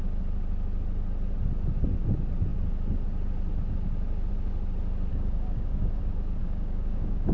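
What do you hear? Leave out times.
Jeep Wrangler's engine running steadily at low revs as it drives a sandy track.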